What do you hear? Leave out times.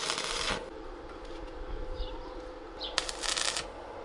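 Stick (arc) welding of steel rebar with a small inverter welder.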